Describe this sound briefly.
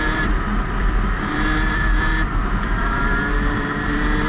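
Yamaha YZ two-stroke dirt bike engine under way, its pitch repeatedly climbing and dropping with throttle and gear changes.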